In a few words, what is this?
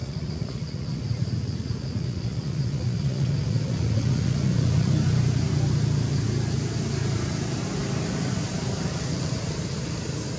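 rumble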